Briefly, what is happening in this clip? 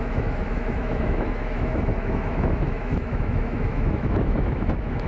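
Wind buffeting the microphone on the deck of a cargo ship under way, over the steady running of the ship's engine and the rush of the bow wave along the hull.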